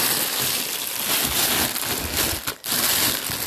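Clear plastic wrapping crinkling and rustling in a busy run of irregular crackles as a wrapped backpack is handled and lifted out of a cardboard box.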